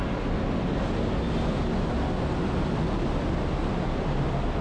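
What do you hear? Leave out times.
Steady low rumble of road traffic under a concrete flyover, mixed with wind noise on the microphone.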